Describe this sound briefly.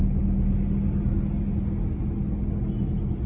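A moving car heard from its open window.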